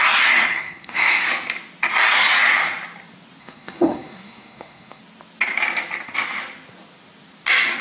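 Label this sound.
sliding on wood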